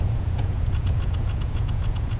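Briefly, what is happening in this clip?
A fast, even, high-pitched ticking that runs in long stretches with short breaks, over a steady low rumble.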